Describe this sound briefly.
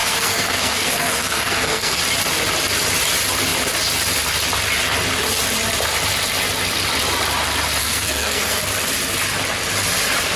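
Meat pieces deep-frying in hot oil in a cast-iron kazan: a steady, faint crackling sizzle.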